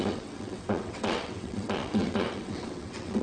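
A screw being turned by hand into a plastic drywall anchor: a run of short, irregular clicks, about two a second, as the screwdriver grips and turns.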